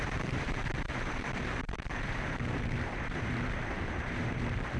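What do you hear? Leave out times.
Loud, steady rush of wind on the onboard camera microphone of a Flyzone Calypso RC plane flying in winds of up to about 30 mph, with a steady low hum underneath.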